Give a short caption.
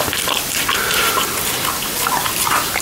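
An Australian Cattle Dog biting and chewing honeydew melon: a faint, irregular run of small clicks and bites.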